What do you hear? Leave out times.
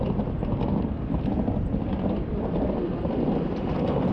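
Steady city-street noise: a continuous low rumble of urban traffic with scattered small clicks and knocks.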